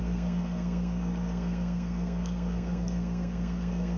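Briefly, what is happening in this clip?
Steady low hum of a room air conditioner running, with a few faint clicks of a plastic spoon against a plastic sundae cup.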